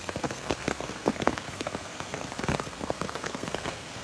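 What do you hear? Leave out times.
Steady rain falling, with many sharp individual drop hits on an umbrella held overhead.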